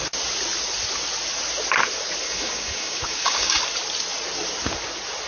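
Shallow stream flowing steadily, with legs wading through the water and one sharp, loud hit in the water about one and a half seconds in.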